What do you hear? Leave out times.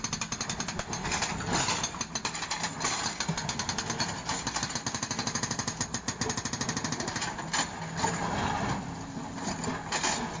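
Hydraulic breaker on a Kobelco excavator hammering rock in rapid, continuous blows.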